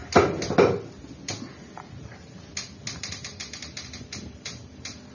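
Irregular light clicks and ticks, a cluster of louder ones in the first second, then sparser, over a faint steady high hiss.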